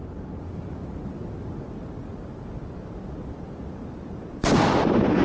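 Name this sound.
rifle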